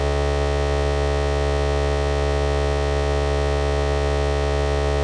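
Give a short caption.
A steady electrical hum made of several fixed tones, unchanging, with no other sound.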